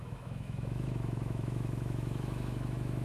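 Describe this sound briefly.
BSA A65 650 cc parallel-twin motorcycle engine running on the road.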